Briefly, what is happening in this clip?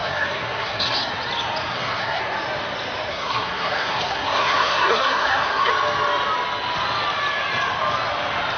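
Basketball dribbled on a hardwood court amid shouting voices and crowd chatter, all echoing in a large hall.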